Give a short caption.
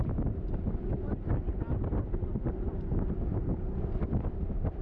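Safari vehicle driving, a steady low rumble with frequent knocks and rattles, and wind buffeting the microphone.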